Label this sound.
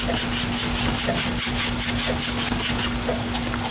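paintbrush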